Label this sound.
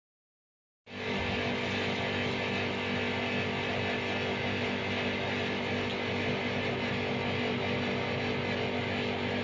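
engine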